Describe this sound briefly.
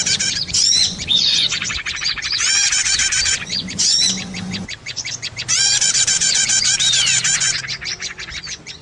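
Bird-lure recording of many small songbirds calling at once: a noisy, dense chorus of chirps and rapid trills.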